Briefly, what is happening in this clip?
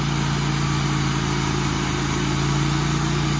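Engine of a Wood-Mizer portable band sawmill running steadily while the band blade cuts lengthwise through a small pine log, squaring a face 90 degrees to the first flat.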